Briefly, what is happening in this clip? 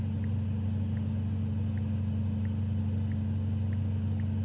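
BMW M5 Competition's 4.4-litre twin-turbo V8 running at a steady low, even note.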